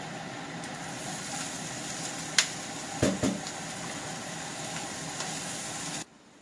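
Garlic sizzling in oil in a nonstick wok with a steady hiss. About three seconds in come a few heavy thuds as chopped cauliflower, broccoli and carrot are tipped into the pan, and the hiss cuts off suddenly near the end.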